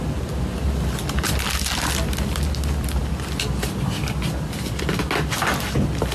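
Paper pages of a picture book being handled and turned: a faint series of short rustles and crinkles, starting about half a second in.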